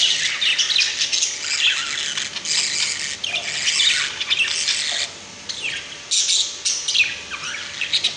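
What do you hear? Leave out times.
Pet budgerigars chattering.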